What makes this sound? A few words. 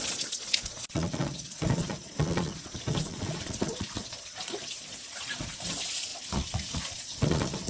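water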